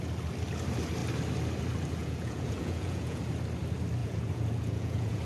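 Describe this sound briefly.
Small waves washing at the harbour shore and wind on the microphone, over a steady low rumble.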